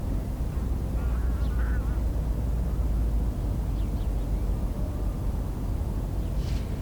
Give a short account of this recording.
cold and windy afternoon (-10 degrees celsius), people busy with kites, promenaders and the sound of motorway a100 in the background